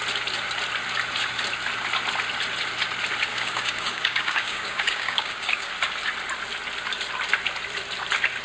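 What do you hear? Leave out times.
Kitchen faucet running steadily into a stainless-steel sink while hands are rubbed and rinsed under the stream, with frequent small irregular splashes.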